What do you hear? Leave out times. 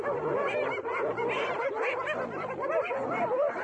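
A clan of spotted hyenas giggling and whooping, many overlapping calls that rise and fall in pitch. It is the excited laughing chorus hyenas make when mobbing a lion.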